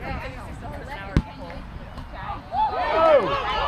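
Players and onlookers talking and calling out across an open field, louder near the end, with one sharp knock about a second in.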